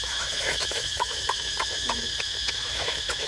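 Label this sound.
insects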